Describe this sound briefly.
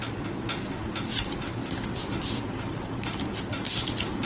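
A deck of Bicycle Tragic Royalty playing cards being spread through the hands and sorted, with faint, irregular clicks and slides of card against card.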